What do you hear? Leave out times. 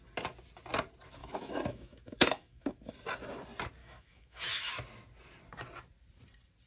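3D-printed plastic crate panels being snapped together and handled: irregular sharp plastic clicks and snaps, with plastic rubbing and scraping between them.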